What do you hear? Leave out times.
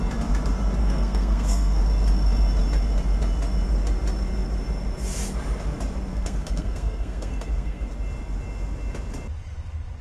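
Canadian Pacific freight train's diesel locomotives passing close by through a grade crossing.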